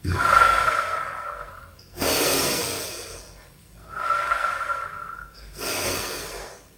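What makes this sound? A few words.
breathing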